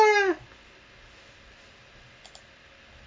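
A man's short high-pitched vocal exclamation, made with his hand over his mouth: a brief note, then a longer one that rises and falls, over about a second. A couple of faint clicks follow a little later.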